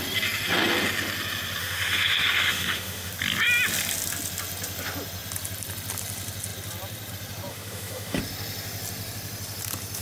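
An engine idling with a steady low, rapid throb, with people talking in the background. A short, wavering high-pitched call comes about three and a half seconds in.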